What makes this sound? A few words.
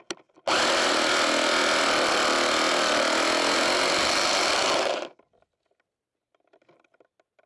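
pole saw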